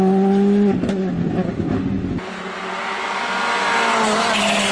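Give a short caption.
Skoda Fabia R5 rally car's turbocharged four-cylinder engine on full throttle, revving up and snapping through quick upshifts on two separate runs.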